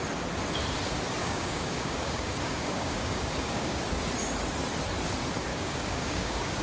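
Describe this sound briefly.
Heavy rain making a steady, even hiss with no break.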